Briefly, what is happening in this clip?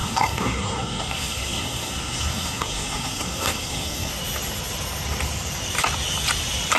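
Hard plastic toys being handled, mostly a toy assault rifle: irregular sharp plastic clicks and clacks in scattered groups, with quieter stretches between them.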